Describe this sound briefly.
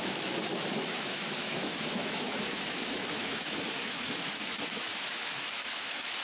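Steady heavy rain falling on leaves.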